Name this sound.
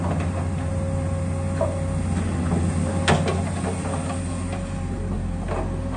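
excavator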